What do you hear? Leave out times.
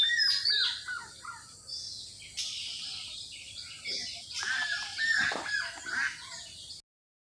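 Many songbirds chirping and calling over one another in a dense chorus of quick high notes.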